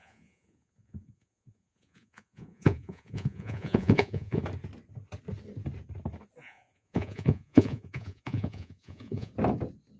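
A dense run of hard knocks and thuds against a boat, in two clusters of a few seconds each with a short pause between, as gear and the camera are handled aboard.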